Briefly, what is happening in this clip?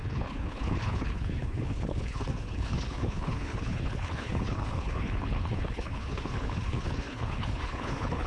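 Wind rushing and buffeting over the camera microphone of a mountain biker riding a flow trail, a steady low rumble with an even hiss above it.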